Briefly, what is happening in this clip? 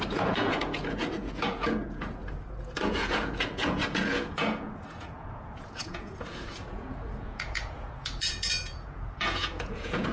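A knife cutting through a rack of ribs and metal tongs clicking and scraping against a steel pan.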